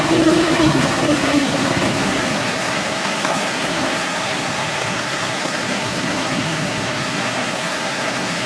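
Air raid siren winding down, its pitch falling slowly as it fades away over the first few seconds, over steady rain.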